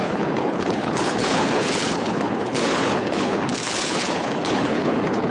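Fireworks going off in a dense, unbroken barrage of bangs and crackling, with aerial shells bursting close overhead.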